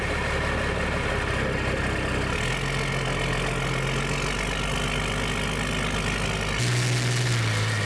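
An old heavy truck's engine idling with a steady, low note. The note steps to a different pitch about two and a half seconds in, and abruptly again about six and a half seconds in, as the truck gets under way on the road.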